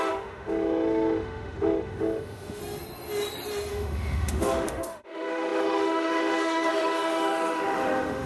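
Diesel locomotive horns blowing several blasts: two long ones, then shorter ones. After a cut, another locomotive sounds one long blast, and the low rumble of the locomotive passing close by follows near the end.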